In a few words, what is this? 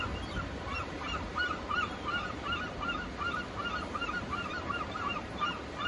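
birds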